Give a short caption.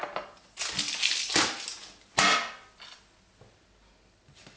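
Scattered taps, knocks and rustles of handling on a stone work board.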